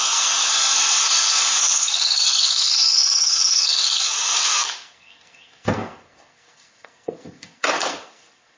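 Cordless drill running for about five seconds as an 11/64 bit bores a pilot hole through a soft pine brace, with a high squeal that rises and falls in the middle of the run. Then a few separate knocks as drills are put down and picked up on the bench.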